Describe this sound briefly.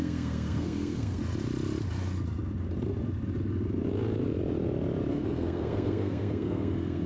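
Four-stroke single-cylinder pit bike engine under way, revving up and falling back again and again as it pulls through the gears.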